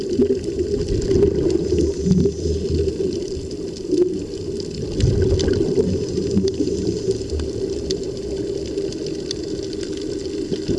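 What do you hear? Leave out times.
Steady muffled underwater bubbling and rushing of air, with irregular low rumbles, from the air supply of helmet divers.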